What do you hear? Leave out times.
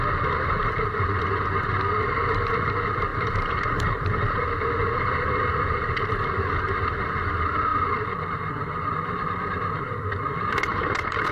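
Electric motor and gear whine of a scale RC crawler truck, heard up close from a camera mounted on it as it drives over grass and dirt; the pitch wavers with the throttle.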